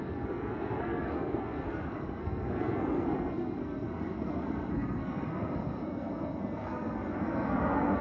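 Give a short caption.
Nine Red Arrows BAE Hawk T1 jets, each with a Rolls-Royce Turbomeca Adour turbofan, flying overhead in close formation: a loud, continuous jet rush.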